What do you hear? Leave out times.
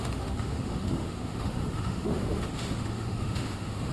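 Steady low rumble of wind and road vibration picked up by a handlebar-mounted GoPro Hero 2 on a moving bicycle, mixed with the noise of car and truck traffic passing close alongside.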